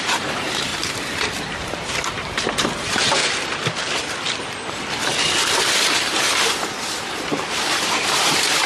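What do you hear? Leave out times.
Goats browsing a leafy bush: leaves and twigs rustle and snap in irregular bursts.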